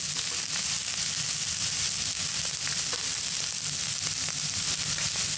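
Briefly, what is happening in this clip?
Shrimp frying in a hot steel frying pan: a steady sizzling hiss, with light clicks and taps scattered through the later part.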